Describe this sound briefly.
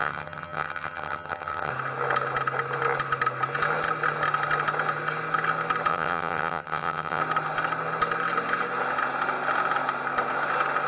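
Figure-8 race car engine heard from inside the car, running at low, steady revs, its pitch stepping up and down a few times, with constant rattling from the car body.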